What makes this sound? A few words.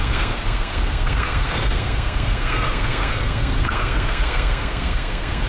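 canoe paddle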